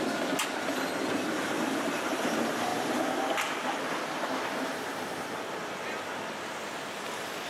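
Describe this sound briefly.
Tatra tram train rolling past close by, steel wheels running on the rails.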